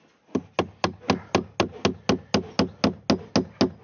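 Hammer driving a nail with quick, even blows, about four a second, starting about half a second in.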